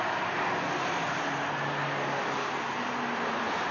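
Road traffic on a multi-lane highway: cars and SUVs driving past with steady tyre and engine noise.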